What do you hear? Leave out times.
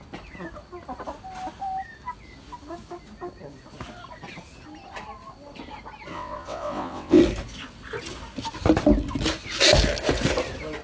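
Hens clucking in a flock, many short calls overlapping.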